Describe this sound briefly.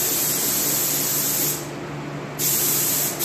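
Gravity-feed paint spray gun hissing in long bursts as the trigger is pulled for each pass of red base coat.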